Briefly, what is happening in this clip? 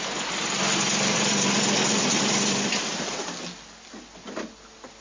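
MGB roadster driving up and pulling to a stop.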